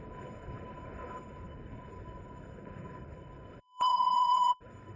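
Steady road and wind noise of a moving motorcycle, which cuts out almost four seconds in for a short, loud, steady beep: a TV test-pattern tone played over colour bars as an edit transition. The riding noise returns right after the beep.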